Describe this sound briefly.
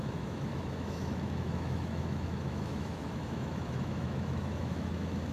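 Steady low rumble of a large cruise ship's engines and machinery as P&O's Aurora passes close by under way.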